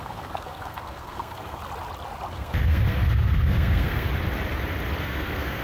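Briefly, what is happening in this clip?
Muddy flash-flood water streaming over desert ground, a steady rushing sound.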